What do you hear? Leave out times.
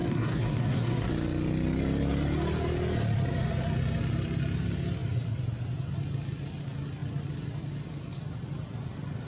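A motor engine running with a steady low hum.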